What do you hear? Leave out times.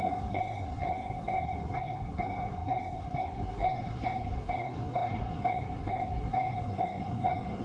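Japanese level-crossing warning bell ringing in a steady, repeating ding while a JR Kyushu 817 series electric train approaches and passes, its wheels clattering over the rail joints.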